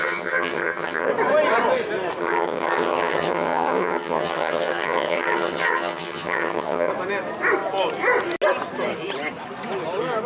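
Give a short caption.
Dobermans barking repeatedly, the barks overlapping with steady crowd chatter.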